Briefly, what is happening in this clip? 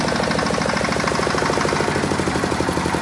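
Diesel engine of a 10 kVA generator set starting up.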